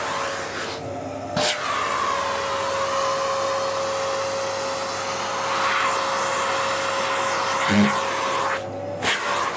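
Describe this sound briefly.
Vacuum cleaner running, its nozzle drawn over a cat's tail and fur, with a steady whine over a rushing hiss.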